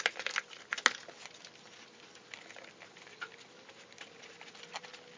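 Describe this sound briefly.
Plastic engine-bay parts and a rubber air intake boot being handled and fitted by gloved hands: irregular clicks, knocks and plastic rustling.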